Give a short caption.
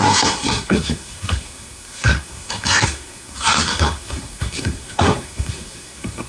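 Cardboard packaging being handled: irregular scraping, rustling and tearing of cardboard as the box of a Deli magazine holder is opened and cardboard sheets are pulled from between its plastic panels. A few soft knocks of plastic against the desk.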